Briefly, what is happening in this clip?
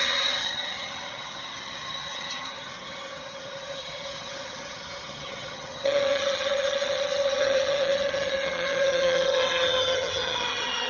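Compact router with a flush-trim bit running at high speed, a steady high whine, trimming plywood sheeting flush with the frame.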